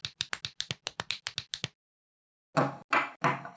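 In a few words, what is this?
plastic toy bricks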